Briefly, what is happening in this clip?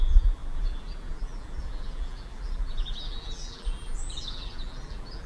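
Small birds chirping and twittering in many short, high calls, over a low steady rumble.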